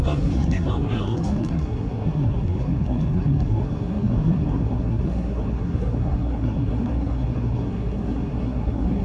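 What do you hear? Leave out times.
Steady low rumble of a car on winter tyres driving over a snow- and ice-covered highway, road and engine noise heard from inside the cabin.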